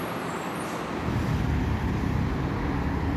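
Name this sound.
vehicle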